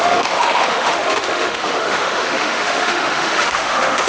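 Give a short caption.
Skateboard on concrete.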